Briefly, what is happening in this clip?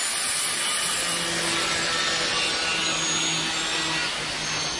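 A few faint handling clicks.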